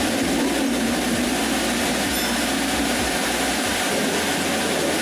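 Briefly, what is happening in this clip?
Interior running noise of a Fukuoka City Subway Nanakuma Line linear-motor train in a tunnel.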